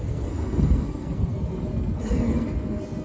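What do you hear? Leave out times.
Class 313 electric multiple unit running along the rails as its last coach passes, a steady low rumble from wheels and running gear.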